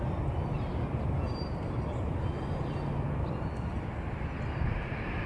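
Boeing 737-8 airliner's CFM LEAP-1B jet engines giving a steady low rumble as the jet rolls along the runway, with a higher hiss building near the end.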